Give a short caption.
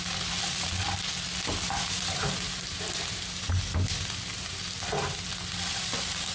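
Onion masala and fried potato cubes sizzling in a nonstick frying pan, stirred with a spatula that scrapes and clicks against the pan over a steady hiss.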